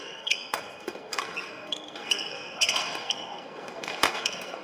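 Badminton doubles rally: rackets striking the shuttlecock with sharp hits about once a second, with short squeaks of court shoes on the hall floor between the hits.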